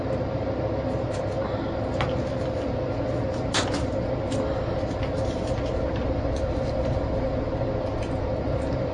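Stem cutters snip once, sharply, about three and a half seconds in, clipping through the tough wired stem of an artificial flower, with a few lighter clicks of handling around it. Under them runs a steady low room hum with a faint steady tone.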